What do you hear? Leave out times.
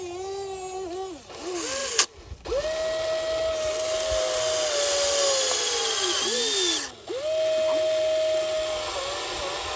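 Huina radio-controlled excavator's electric motors whining as the boom, arm and bucket move while it digs, the pitch gliding up and down as each motion starts, changes and stops.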